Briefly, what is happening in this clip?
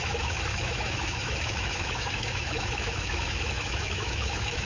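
Small garden waterfall spilling from a stone ledge into a rock-edged pond: a steady trickle and splash of falling water.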